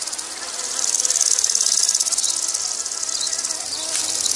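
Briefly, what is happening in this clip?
Insect chorus.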